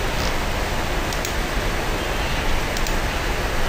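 A few faint computer mouse clicks, about two over a few seconds, over a low steady hiss.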